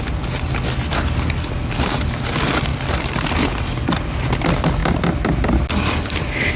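A plastic potting-soil bag crinkling as soil is scooped from it with a clear plastic measuring cup and poured into a stacked plastic planter. A quick run of small taps and scrapes comes about two-thirds of the way through.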